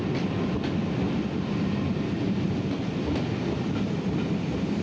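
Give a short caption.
Diesel locomotive hauling a train of passenger coaches away, its engine running steadily, with wheels clicking over rail joints and pointwork.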